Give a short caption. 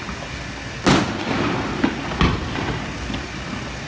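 Aerial fireworks shells bursting.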